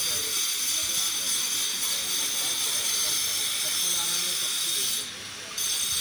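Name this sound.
hiss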